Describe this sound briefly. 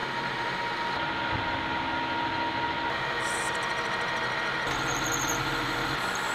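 Metal lathe running and cutting metal: a large drill bit boring into the spinning workpiece.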